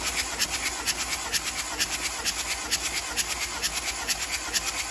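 Starter motor cranking the Ford 1.8 L Duratorq TDCi turbodiesel (QYWA) over without it firing, with an even, rhythmic beat: the engine is being spun for a cold compression test on cylinder one.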